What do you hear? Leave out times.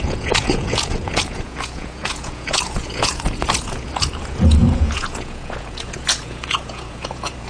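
Close-miked chewing of a mouthful of steamed dumplings (mandu).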